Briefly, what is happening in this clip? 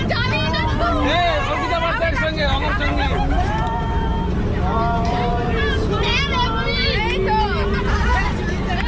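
Many voices talking, laughing and calling out at once inside a crowded bus, over the steady low rumble of the moving bus.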